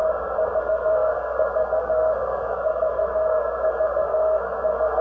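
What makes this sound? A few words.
radio receiver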